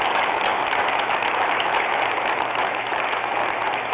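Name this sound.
applause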